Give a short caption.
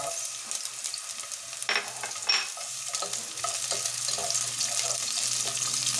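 Garlic sizzling in hot oil in a pot, stirred with a plastic slotted spatula that scrapes and taps against the pot in short strokes.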